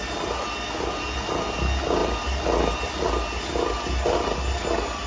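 Electric hand mixer running at a steady whine, its beaters churning a thick rice-flour batter in a stainless steel pot, with irregular scraping clatter as the beaters hit the pot.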